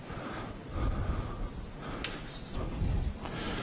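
Chalk writing on a blackboard: faint scratching strokes, with two sharp taps of the chalk on the board in the second half.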